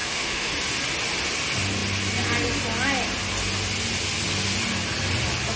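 Steady background noise of traffic, with a low engine hum setting in about one and a half seconds in.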